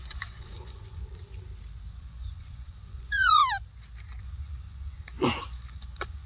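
A baby macaque gives one short, falling cry about halfway through, amid light rustling of dry leaves. A sharp, brief snap comes about two seconds later.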